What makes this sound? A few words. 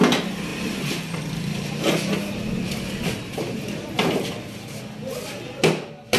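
hammer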